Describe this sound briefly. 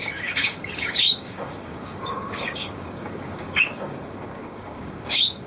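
Parakeet squawks.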